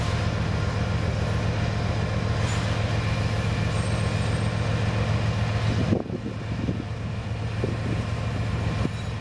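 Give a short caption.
CSX GE AC4400CW diesel freight locomotive running with a loud, steady deep throb.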